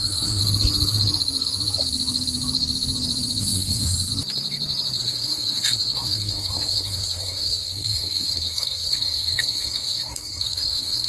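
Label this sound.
rooster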